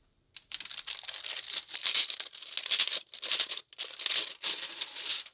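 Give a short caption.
Plastic wrapping on a photobook crinkling loudly in several surges as it is handled and pulled off, after a few light taps of cards being handled.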